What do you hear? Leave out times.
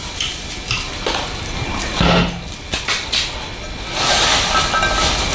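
Popped popcorn being tossed and mixed by hand in a glass bowl to spread the salt through it: a dry rustle of kernels with small clicks and knocks against the glass.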